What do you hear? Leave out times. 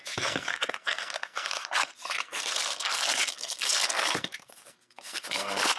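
Cardboard box and plastic bag being handled and opened: irregular bursts of rustling, crinkling and tearing, with a few short pauses.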